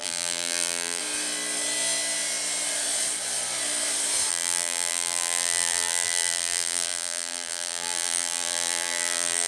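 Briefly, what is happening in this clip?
A 10-inch sliding compound miter saw with a diamond tile blade cutting through a stack of four corrugated galvanized steel sheets: a loud, steady, high-pitched grinding over the saw motor.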